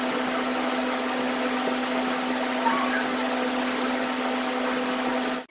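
Steady low hum with a constant hiss, like a fan or appliance motor running in a small room. Near the end it cuts out for a moment and comes back with the hum slightly higher.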